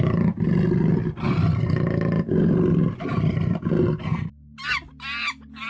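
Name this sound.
big cat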